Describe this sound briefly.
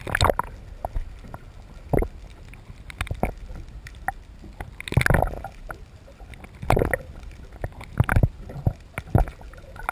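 Water sloshing and gurgling, heard muffled through a GoPro's submerged waterproof housing.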